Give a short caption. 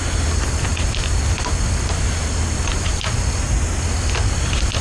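Tin snips cutting black hexagonal grille mesh: irregular sharp snips and clicks as the blades close, about a dozen spread out.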